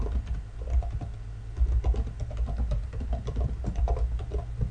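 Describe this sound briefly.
Typing on a computer keyboard: a quiet, irregular run of key clicks.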